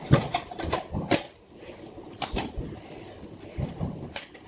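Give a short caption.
Plastic clicks and knocks of an 80mm thermal receipt printer's paper compartment being opened, loaded with a paper roll and snapped shut.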